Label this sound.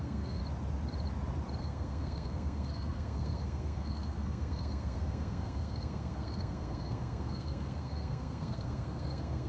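cricket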